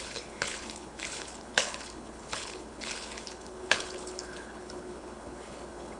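Wooden chopsticks stirring and tossing carbonara-coated ramen noodles in a pan, with wet, squishy noodle sounds and several sharp clicks of the chopsticks. The loudest clicks come about two and four seconds in, and it turns quieter near the end as the noodles are lifted.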